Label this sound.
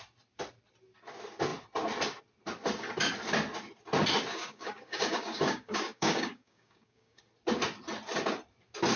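handling objects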